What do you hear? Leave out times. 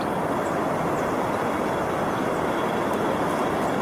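Steady low outdoor background rumble, as of distant traffic.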